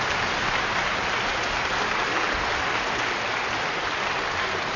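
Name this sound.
applause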